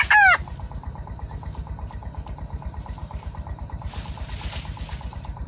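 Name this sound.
rooster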